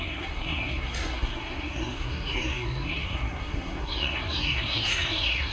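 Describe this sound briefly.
Steady rush of a river pouring over a low dam and through rocky rapids.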